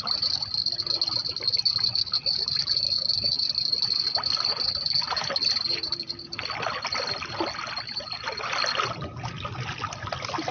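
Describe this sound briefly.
Small waves lapping and trickling against the rocks of a breakwater.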